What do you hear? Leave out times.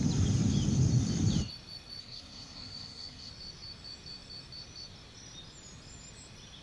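Insects chirping in a high, regular pulsing rhythm, with scattered short bird chirps, in hillside vegetation.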